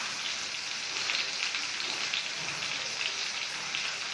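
Steady crackling sizzle of frying in a hot pan, a dense patter of small spits and pops.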